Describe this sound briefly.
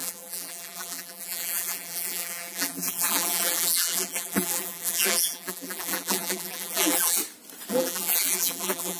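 Plastic cling film crinkling and rustling as hands roll a pork knuckle up tightly in it, with irregular sharp crackles.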